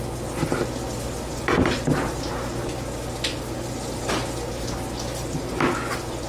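Veggie chicken nuggets frying in oil in a pan, a steady sizzle. Over it come several sharp knocks of a kitchen knife on a plastic cutting board as a cucumber is peeled and sliced, the loudest about one and a half and five and a half seconds in.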